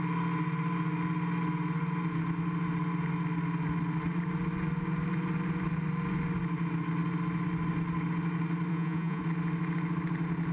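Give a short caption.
Gaui 500X quadcopter's electric motors and propellers running at flying speed, heard from the camera on its frame. They make a steady, even hum with a few constant tones throughout.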